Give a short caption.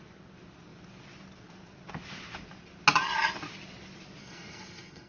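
Metal slotted spatula scraping against a frying pan as a crêpe is folded and lifted out.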